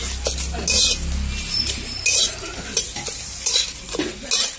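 A flat metal spatula scrapes and stirs bay leaves around a dry, hot metal kadai in repeated short strokes. The bay leaves are being dry-roasted with no oil. A low rumble runs under the first two seconds.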